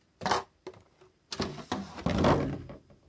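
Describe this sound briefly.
Clear plastic figure packaging being handled and pulled apart.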